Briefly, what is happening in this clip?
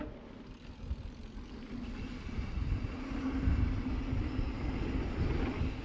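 Mountain bike riding down a dirt flow trail.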